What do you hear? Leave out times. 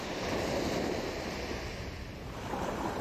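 Conventional surf-casting reel's spool spinning free as line pays out on a cast.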